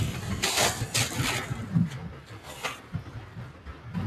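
Wind buffeting the microphone on an open beach, with several short sharp crunches or rustles: a cluster in the first two seconds and one more near three seconds.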